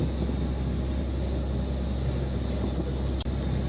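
Fishing boat's engine running steadily with a low drone.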